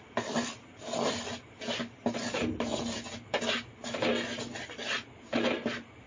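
Wooden spatula scraping and stirring dry wheat flour in a metal kadai, in repeated strokes about twice a second, as the flour roasts in ghee.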